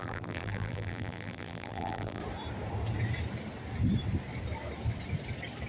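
Outdoor street ambience: a low, uneven rumble with faint short chirps scattered through it.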